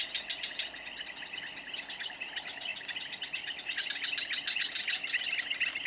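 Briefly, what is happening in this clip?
Insects calling: a rapid pulsing trill with a steady high-pitched whine above it.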